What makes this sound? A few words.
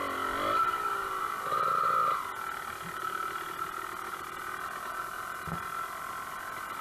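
dirt bike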